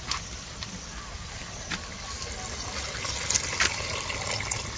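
Water poured from a plastic container into a metal pot of beef stew, a trickle building from about halfway, with a few light knocks from handling.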